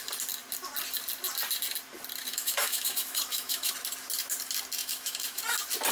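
Light, rapid metallic clicking and tapping as bolts and parts are handled on a turbocharger's compressor housing, with a sharper click about two and a half seconds in.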